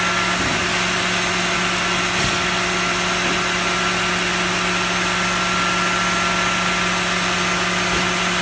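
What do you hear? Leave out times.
Large floor drum fan running steadily: an even whooshing rush with a constant low motor hum.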